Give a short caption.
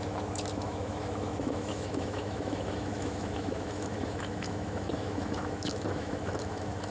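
Close-up eating sounds: chewing and small mouth clicks, with scattered light ticks from fingers working rice on a plate, over a steady low hum.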